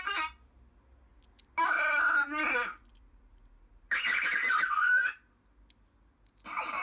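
Recorded Chewbacca (Wookiee) growls from the CommTech chip's sound set played back: three separate calls of about a second each with short pauses between, the last, near the end, noisier with falling pitches.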